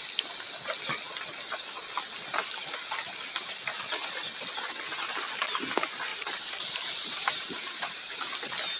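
Wood fire crackling with many small scattered pops as a paca's fur is singed over the flames, a couple of sharper snaps standing out, under a steady high hiss.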